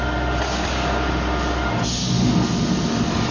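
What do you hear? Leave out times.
Dry-mix mortar production line machinery running.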